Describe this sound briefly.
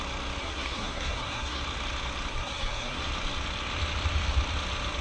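Off-road go-kart's small engine running at speed through its torque converter drive, heard from the seat, with wind on the microphone making low rumbling swells now and then.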